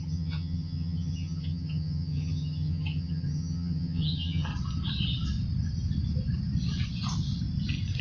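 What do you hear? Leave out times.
Outdoor ambience of insects chirping: a steady high trill with a faster regular pulsing chirp above it, and short bird calls now and then, over a steady low rumble.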